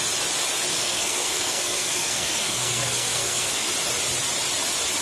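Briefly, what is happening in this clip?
Hawk high-pressure plunger pump washer at about 200 bar, its jet spraying onto a car's body with a loud, steady hiss.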